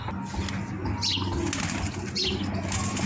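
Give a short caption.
Pigeons cooing in a loft.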